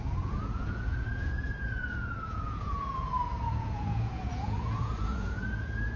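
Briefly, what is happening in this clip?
An emergency vehicle's siren wails slowly.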